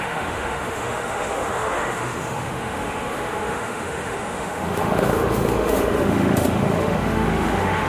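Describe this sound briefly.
Police helicopter flying overhead, its rotor and engine noise steady.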